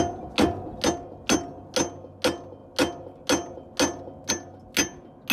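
Hammer striking a broken wheel stud to drive it out of a four-wheeler's steel wheel hub: about a dozen evenly spaced metallic strikes, roughly two a second, each with a short ring.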